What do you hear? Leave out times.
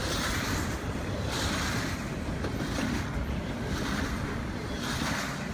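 Double-stack intermodal freight cars of a CSX train rolling past: a steady rumble of wheels on rail.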